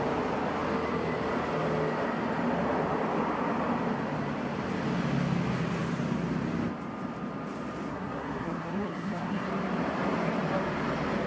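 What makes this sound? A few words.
traffic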